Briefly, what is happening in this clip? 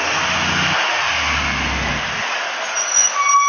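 Diesel engine of an Amrep automated side-loader garbage truck revved up and down by hand as the arm lifts and dumps recycling carts, its pitch rising and falling several times.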